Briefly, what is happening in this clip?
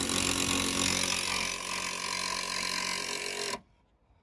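Cordless jigsaw running, its blade sawing a round hole through a van's sheet-steel side panel.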